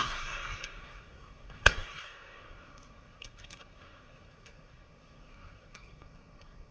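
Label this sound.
rifle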